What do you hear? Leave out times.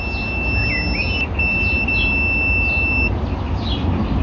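Auto-ranging multimeter's continuity buzzer giving a steady high beep as its probes bridge a pin of the shock absorber's connector to the shock body, showing the two are connected.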